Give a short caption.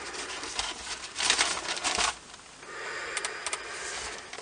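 Sheets of newspaper rustling and crinkling as they are handled and lifted apart.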